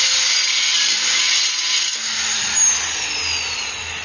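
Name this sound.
angle grinder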